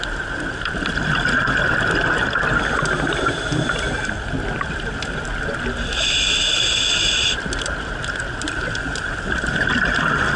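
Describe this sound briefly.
Scuba diver breathing through a regulator underwater.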